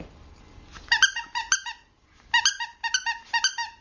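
Squeaky plush toy squeezed by hand in two runs of quick, high squeaks, the first about a second in and the second, longer run from about two and a half seconds in.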